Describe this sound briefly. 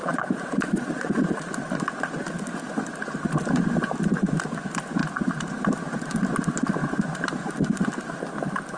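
Underwater sound of small rocks rolling and knocking together on the sea floor as the current and tide move them: a faint, irregular patter of clicks and knocks.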